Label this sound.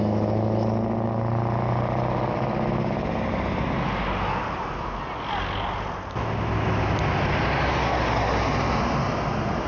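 truck engine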